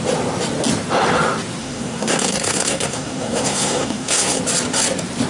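Felt-tip marker scratching on paper in a series of short, quick coloring strokes, faint.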